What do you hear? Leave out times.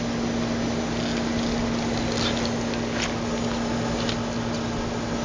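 Electric drivetrain of an Axial AX10-based RC rock crawler giving a steady whine as it creeps over rocks at low speed, with scattered clicks and knocks of the tyres and chassis against stone and wood.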